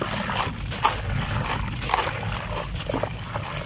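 A clump of coarse, grainy sand crumbled by hand, grains spilling and trickling into a basin of water with a steady gritty hiss and many small crackles.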